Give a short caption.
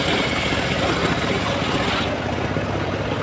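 Homemade circular saw bench cutting a teak log, over the steady running of the motor that drives it. The cutting comes in two passes.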